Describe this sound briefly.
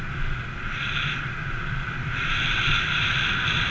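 Wind buffeting the microphone over steady road and tyre noise from a bicycle ridden along a street at speed. The hiss swells and eases with speed.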